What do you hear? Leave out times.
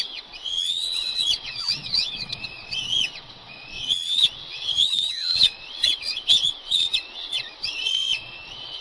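Bald eagle eaglets begging for food: long series of short, high, thin whistled chirps and squeals, each rising and falling in pitch, over a steady background hiss.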